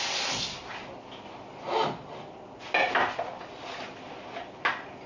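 Kitchen tap running water into a stainless stock pot, shut off about half a second in, then a few short rustles and knocks as a plastic trash bag is handled against the pot.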